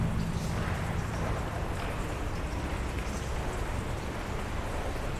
water tower tank drone, Torun Poland
playing the structural bars on the old water tank while it is raining outside